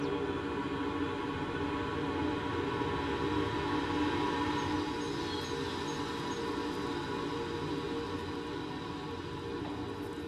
Hornické muzeum Vinařice, Czechia - Parní těžní stroj Ringhofer z roku 1905
Dvoučinný parní stroj firmy Ringhoffer Praha - Smíchov zakoupila na Světové výstavě v Paříži v roce 1905 Pražská železářská společnost. Na šachtě Mayrau ve Vinařicích u Kladna byl instalován a v provozu až do roku 1994. Je poháněn elektromotorem. Zvuk byl nahrán u venkovní zdi u železné roury, která odváděla stlačený vzduch z pístů. Do dýchání stroje zní letadlo a ptačí zpěv.